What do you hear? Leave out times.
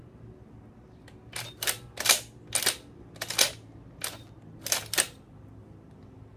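Benelli M2 SP semi-automatic shotgun's action worked by hand at the charging handle.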